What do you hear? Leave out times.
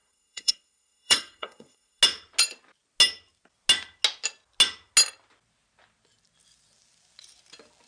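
Blacksmith's hammer striking hot steel on an anvil, each blow ringing.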